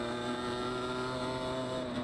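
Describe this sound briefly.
Honda CRM50 two-stroke single, bored out to 63 cc, running under way on the bike being ridden. Its revs climb and drop back several times.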